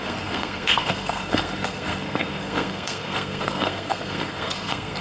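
Freezer frost being bitten and crunched close to the microphone, played slowed down: scattered sharp cracks and crackles, the loudest about half a second in.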